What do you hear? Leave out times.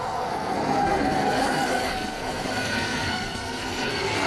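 Swiss Federal Railways (SBB) passenger train passing close by, its wheels running on the rails.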